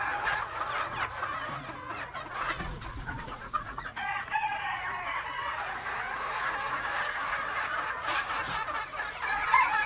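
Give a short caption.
A flock of white bantam chickens clucking and calling over one another without pause, with a rooster crowing among them.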